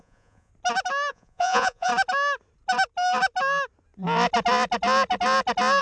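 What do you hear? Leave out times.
Goose call blown in runs of Canada goose honks and clucks, four bursts with short pauses between them, the last two a fast, dense chatter; calling to a goose that is circling back toward the decoys.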